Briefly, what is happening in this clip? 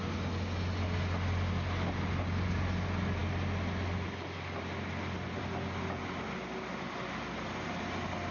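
Northern class 195 diesel multiple unit moving slowly past, its diesel engines giving a steady low drone.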